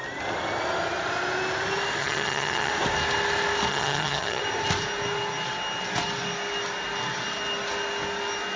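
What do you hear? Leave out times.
Vax SlimVac 22.2 V cordless stick vacuum switched on.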